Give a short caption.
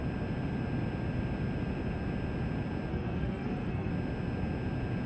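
Multirotor drone's motors and propellers running steadily: a constant whine of several fixed high tones over a dense rush of air, as picked up by the camera on board.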